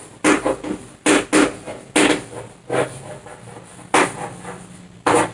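Chalk writing on a chalkboard: a string of short, irregularly spaced taps and scrapes as the letters are stroked on.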